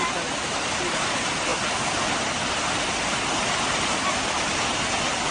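Heavy whitewater of a large waterfall rushing steadily, a dense even roar of falling and churning water.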